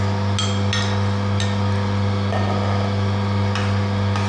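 Oscar DA1000 cold-press slow juicer running with a steady low hum as it presses soaked leaves, while a metal spoon clinks against a glass measuring jug several times.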